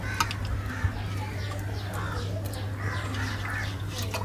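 Birds chirping and chickens clucking, with many short calls, over a steady low hum.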